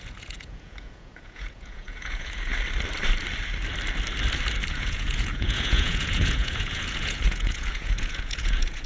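Blizzard wind buffeting the camera microphone as a gusty low rumble, with a steady hiss that grows louder about two and a half seconds in.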